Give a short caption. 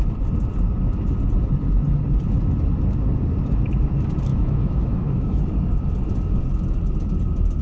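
Intercity executive coach driving slowly, heard from inside the cabin: a steady low engine and road rumble, with a few faint clicks.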